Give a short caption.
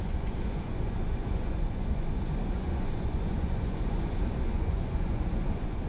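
Steady rushing flight-deck noise in a Boeing 737-800 in flight on approach: airflow and engine noise heard from inside the cockpit, deepest at the low end, with faint steady tones.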